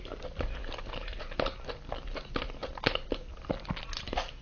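Close-up crunching and chewing of a mouthful of sauce-glazed fried chicken wing: an irregular run of crisp crackles, several a second.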